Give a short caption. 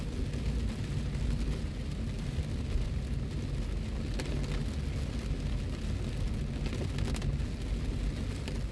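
Heavy rain falling on a moving car's roof and windshield, heard from inside the cabin over the steady low rumble of the car on the wet road.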